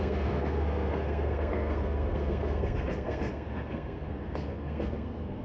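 Pakistan Railways passenger coaches rolling past, their wheels clattering over the rail joints in a quick clickety-clack. The sound drops off about halfway through as the last coach, the power van, goes by and the train moves away.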